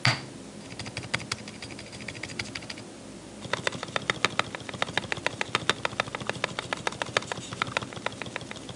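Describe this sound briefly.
Keys on a Mode 80 mechanical keyboard with lubed Outemu Silent Sky tactile switches pressed one after another, giving a rapid run of soft, muted clicks.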